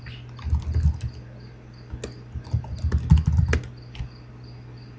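Typing on a computer keyboard: a quick, irregular run of key clicks that starts about half a second in and stops about four seconds in, over a steady low hum.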